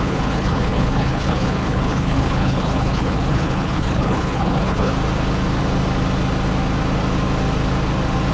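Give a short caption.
An engine running steadily at one constant speed, a continuous low droning hum with no change in pitch.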